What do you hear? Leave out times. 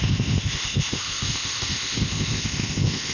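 TK-80 tractor engine running steadily as it pulls a cultivator through the soil.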